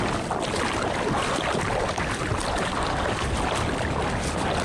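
Seawater sloshing and splashing around a surfboard's nose as it moves through choppy water, heard close up from a board-mounted camera, with irregular splashes over a steady wash and some wind on the microphone.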